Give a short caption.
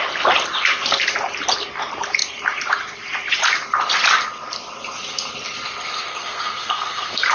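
Muddy shallow water splashing and sloshing as hands and feet move through it.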